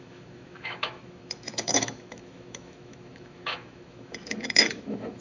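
Small machine screws clicking and clinking against an aluminium housing cover as they are set into its holes by hand. A few light, scattered clicks, busiest about a second before the end.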